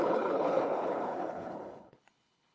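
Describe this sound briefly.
Skateboard wheels rolling on asphalt.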